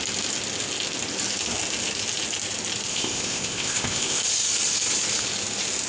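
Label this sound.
frying patties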